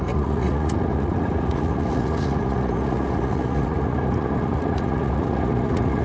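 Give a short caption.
Detroit Diesel Series 60 engine of a 2002 MCI D4000 coach running steadily, heard from inside the bus while it drives.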